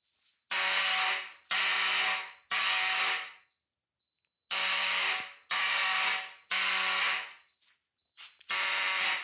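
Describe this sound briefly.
Amseco BZ54VT motor horn sounding a fire alarm in the temporal code-3 pattern.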